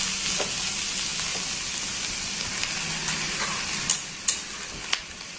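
Shredded cabbage, capsicum and chicken sizzling in a frying pan as they are stirred with a wooden spatula. The sizzle quietens about four seconds in, and a few sharp taps follow.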